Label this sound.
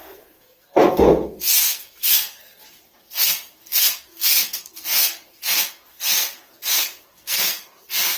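rubbing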